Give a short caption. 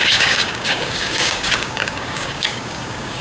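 Paper planner sticker sheet being handled and a sticker peeled from its backing.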